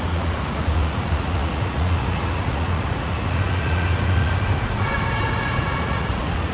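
Steady low rumble of city traffic, with a distant vehicle horn sounding as a flat, held tone for a couple of seconds around the middle. A few faint, short high chirps come early on.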